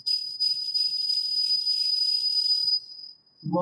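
A high-pitched whistle with a hiss: one short puff, then held steadily for nearly three seconds before dropping to a faint tone.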